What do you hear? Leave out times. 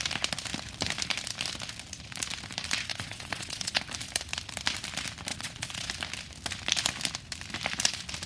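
Large wood bonfire burning, crackling and popping continuously.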